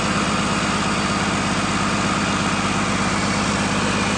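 2014 Volvo D13 12.8-litre inline-six diesel truck engine (425 hp) idling steadily with an even, rapid firing pulse.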